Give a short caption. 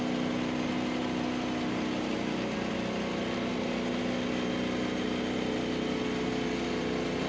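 Wood-Mizer LX55 band sawmill running steadily as it saws a tulip poplar log.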